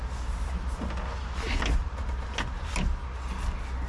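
A few sharp knocks and clicks as a B4 Passat sunroof glass panel is pushed and seated into a VW Corrado's sunroof frame, three of them about two to three seconds in, over a steady low rumble.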